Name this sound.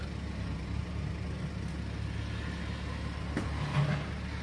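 engine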